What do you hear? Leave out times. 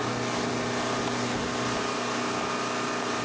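Yamaha outboard motor on a speedboat towing an inflatable tube, with water rushing in the wake.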